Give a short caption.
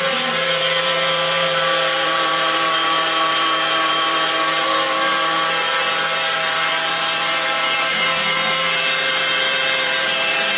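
DeWalt cordless random orbital sander running steadily against wood, a continuous motor whine as it sands the stain off the raised letters of a sign down to bare wood.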